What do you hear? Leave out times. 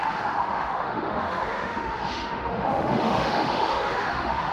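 Passing road traffic mixed with a diesel-hauled coal train rolling by on the adjacent tracks.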